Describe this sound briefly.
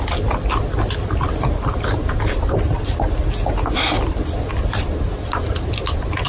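Shiba Inu chewing and licking at broccoli: faint, irregular small crunches and wet mouth clicks.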